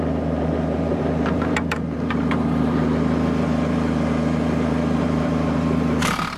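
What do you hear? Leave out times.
Kubota compact tractor's diesel engine driving a Woodland Mills WC46 PTO wood chipper at running speed, a steady drone.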